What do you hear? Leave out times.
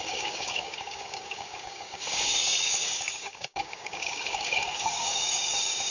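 A scuba diver breathing through a regulator, heard underwater.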